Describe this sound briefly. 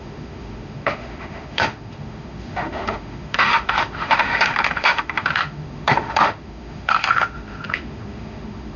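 Hard plastic toy cookware clicking and knocking as a plastic spoon stirs toy peas and a plastic chicken drumstick in a toy pan.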